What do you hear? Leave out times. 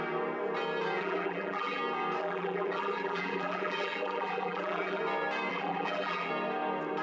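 Swinging church bells from a five-bell set tuned diatonically in E-flat, ringing together in a continuous peal, with many overlapping strokes and no pause.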